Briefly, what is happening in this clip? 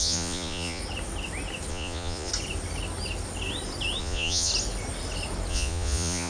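Insects chirring.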